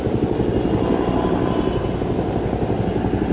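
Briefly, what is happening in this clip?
Bell 212 helicopter flying past, its two-blade main rotor beating rapidly over a steady engine drone.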